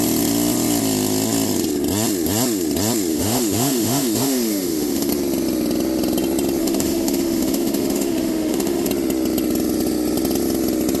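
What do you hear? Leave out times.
Big-bore 372XP two-stroke chainsaw running hard while cutting small branches.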